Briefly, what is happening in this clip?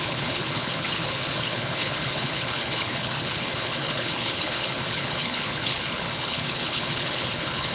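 Water running steadily into the tub of a 1962 RCA Whirlpool LJA70 washing machine as it fills.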